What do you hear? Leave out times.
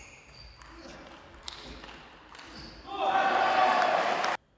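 Table tennis rallies: the ball ticking back and forth off bats and table, each point ending in a loud burst of shouting and cheering. The points are separated by sudden silent gaps.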